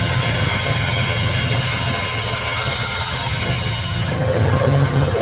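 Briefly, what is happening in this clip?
A 1x30 belt sander running with a steady motor hum while a steel sword blade is ground against the belt, a hissing grind as the blunted edge is taken down.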